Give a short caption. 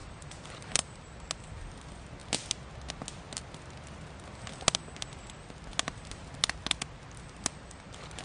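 Small wood campfire crackling.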